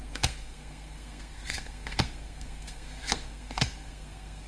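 Pokémon trading cards being cycled through by hand, each card slid off the front of the stack and tucked behind: six light clicks of card on card, in three pairs about a second and a half apart.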